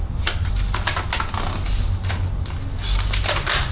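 A sheet of paper being unfolded and handled: crisp rustles and crinkles in irregular bursts, loudest about three and a half seconds in, over a steady low hum.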